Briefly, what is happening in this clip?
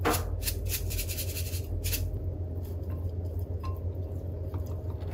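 Wooden utensils clinking and scraping against a glass bowl as bean sprouts are tossed.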